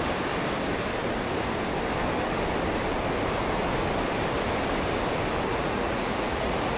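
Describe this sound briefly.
Rough ocean surf breaking and washing around the wooden pilings of a pier: a steady, dense rush of waves with no single crash standing out.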